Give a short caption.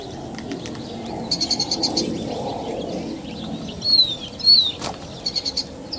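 Gambel's quail chicks peeping.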